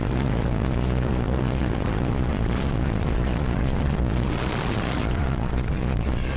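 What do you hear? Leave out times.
Open-deck thrill-ride speedboat running at speed: a loud, steady rush of wind on the microphone over the boat's engines and water.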